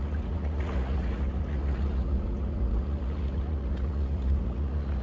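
Wind buffeting the microphone over a steady low motor hum.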